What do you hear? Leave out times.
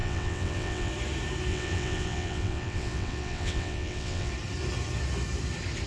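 DB electric locomotive hauling a freight train past.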